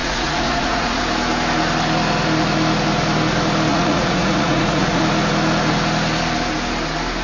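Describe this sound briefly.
Suzuki GSX-S750's inline-four engine idling steadily on freshly fitted iridium spark plugs, sounding smoother and a little more crisp.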